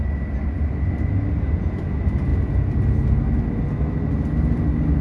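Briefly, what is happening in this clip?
Road and engine noise heard from inside a moving car: a steady low rumble that rises and falls a little, with a thin steady high whine over it.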